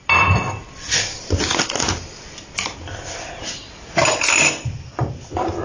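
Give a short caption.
Kitchenware knocks and clicks: a ceramic dish set down on the counter and a spoon scraping chopped strawberries off a plastic cutting board into it. The sounds are scattered short knocks and taps.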